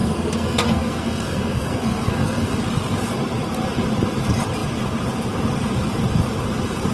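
JCB 3DX backhoe loader's diesel engine running steadily under load as the backhoe arm digs soil from a trench, with two short clicks about half a second in.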